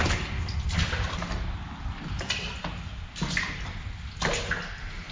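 Irregular steps and scuffs, roughly one a second, of someone moving on foot through a narrow concrete tunnel, over a low steady rumble.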